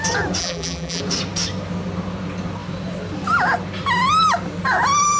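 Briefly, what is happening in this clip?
Three-week-old standard poodle puppies whimpering and squeaking.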